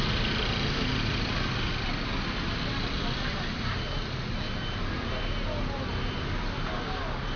Traditional market, In the market entrance area, Traffic sound